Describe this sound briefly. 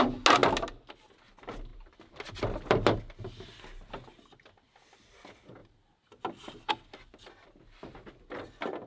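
Repeated sharp knocks of a tool striking green bamboo as crosspieces of a bamboo chair frame are driven into holes in the uprights. The knocks come in quick runs of several strokes, with short pauses between the runs.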